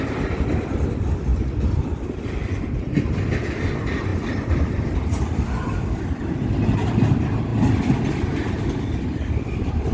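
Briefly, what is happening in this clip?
Double-stack intermodal freight train of container-laden well cars rolling past close by: a steady rumble of the cars' wheels on the rails, with occasional clacks.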